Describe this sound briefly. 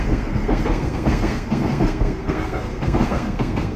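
Freight train of container flatcars rolling steadily past, its wheels clacking over the rail joints under a continuous low rumble.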